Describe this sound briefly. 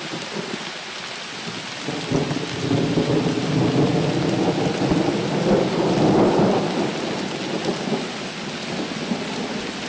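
Heavy summer downpour falling steadily.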